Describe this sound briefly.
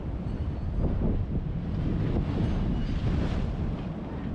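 Sea waves breaking and washing against a rocky shore, with strong wind buffeting the microphone in a steady low rumble.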